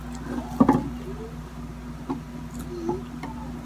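Scattered light taps and crinkles from a clear plastic-wrapped tray of bread being handled and opened, the loudest tap about a second in, over a steady low hum.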